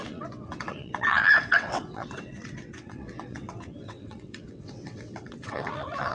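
Desi hens clucking as they feed together from a bowl, with many quick sharp taps of beaks pecking at the feed. The loudest burst of calls comes about one and a half seconds in, with more clucking near the end.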